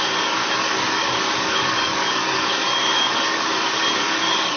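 Electric food processor motor running steadily with a whine, chopping zucchini, yellow squash and onion, then switched off near the end, its whine falling as the blade spins down.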